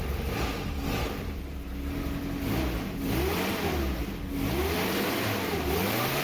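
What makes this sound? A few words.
car engine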